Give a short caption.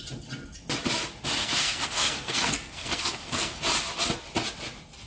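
Kitchen tap running onto a long metal gas-fire part held over a stainless steel sink, a steady rush and splash of water.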